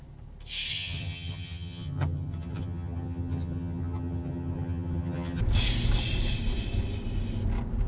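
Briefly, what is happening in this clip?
Car engine and road noise heard from inside the cabin.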